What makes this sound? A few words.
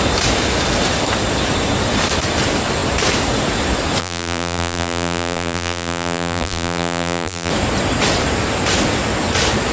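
knocks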